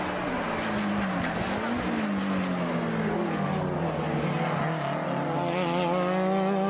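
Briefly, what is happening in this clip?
Race car engines revving hard through hairpin bends, one car after another. The pitch climbs through each gear and drops on lifts and downshifts, with some tyre squeal.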